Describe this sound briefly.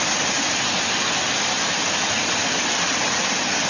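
Shallow rocky river rushing over boulders in white-water rapids: a steady rush of water.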